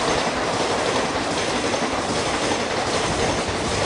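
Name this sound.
train horn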